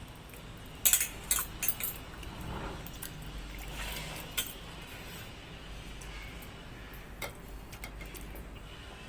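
Light metallic clinks and jingles of bangles and fingers against steel plates while eating by hand: a quick cluster of clinks a little over half a second in, then a few scattered ones.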